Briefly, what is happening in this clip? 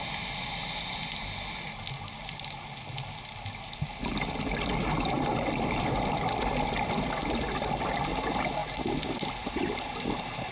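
A diver breathing through a scuba regulator underwater.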